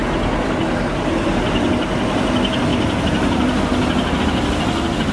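Canal passenger boat's diesel engine running steadily as the boat passes close by: a low, even drone.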